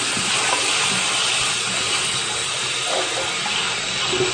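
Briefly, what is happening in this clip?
Bathroom sink tap running into a metal mesh strainer, the water splashing over pickled mustard greens as they are rinsed and squeezed by hand.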